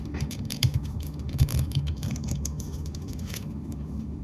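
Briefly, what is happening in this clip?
Fingers and fingernails handling a small plastic L.O.L. Surprise doll.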